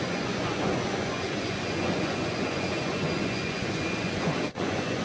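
Steady mechanical running noise from a basket tipping and dumping machine in operation. The noise cuts out for an instant about four and a half seconds in.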